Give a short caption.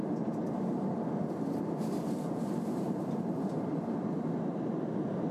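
Steady cabin noise of an Airbus A320-232 in cruise, heard inside the cabin: a constant rush of airflow over the fuselage blended with the hum of its IAE V2500 turbofan engines.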